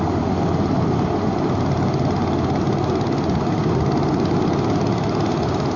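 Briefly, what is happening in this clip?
Small engine of a wooden outrigger fishing boat running steadily at an even pitch.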